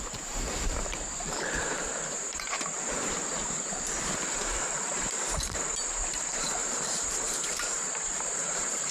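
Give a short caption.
Steady high-pitched insect chorus.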